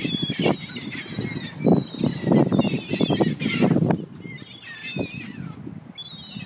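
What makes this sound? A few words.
gull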